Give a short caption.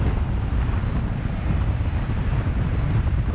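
Steady low rumble of a car driving through a road tunnel: tyre and road noise mixed with wind buffeting the outside-mounted microphone.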